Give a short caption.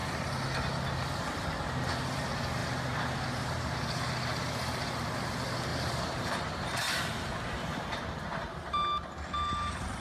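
Two big diesel bulldozers, a Caterpillar D9 and a Komatsu D275, running under load with their backup alarms beeping as they reverse.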